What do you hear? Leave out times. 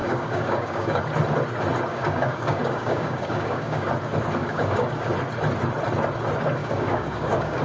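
LG front-loading washing machine tumbling its drum on a hot-water cleaning wash: water sloshing and splashing inside the drum over a steady low motor hum.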